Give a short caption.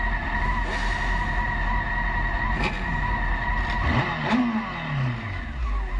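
Group of sport motorcycles on the move, recorded from a bike-mounted camera.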